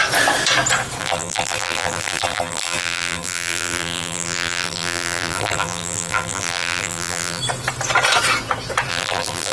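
Light metal clicks and clinks as a spark plug, its wire boot and a small tool are handled against a small edger engine while a spark test is set up, over a steady low hum.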